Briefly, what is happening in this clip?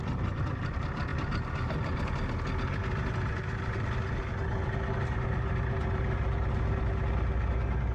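Suzuki 15 hp outboard motor running steadily at low speed.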